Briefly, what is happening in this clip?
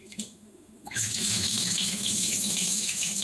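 Kitchen faucet running into a bowl of small dried fish being rinsed by hand, with water splashing.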